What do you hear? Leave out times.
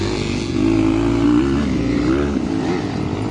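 Motocross dirt bike engines revving, their pitch rising and falling repeatedly as they race around the track, with voices mixed in.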